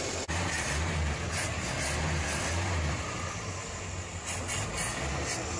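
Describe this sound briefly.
1954 Chevrolet 3800 pickup's straight-six engine idling steadily, its ignition points just regapped so the dwell reads much better.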